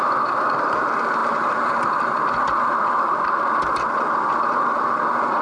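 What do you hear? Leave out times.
Model train running on the track, heard close up: a steady whir and rattle of motor and wheels on the rails.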